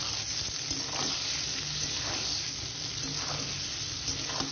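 Eggplant pieces sizzling in hot mustard oil in a metal kadai, with a metal spatula scraping the pan and turning them about once a second.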